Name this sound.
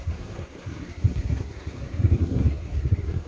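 wind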